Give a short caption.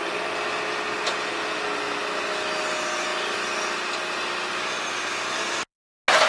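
Mobile crane's diesel engine running steadily under load while hoisting a wrecked truck tractor.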